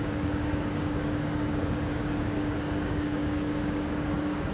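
DuPont Cyrel FAST 1000TD thermal flexo plate processor powered on, giving a steady fan-and-motor hum with an even rush of air; a steady low tone in the hum drops out near the end.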